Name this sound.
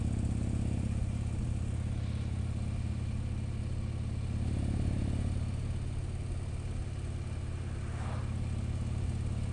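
motorcycle engine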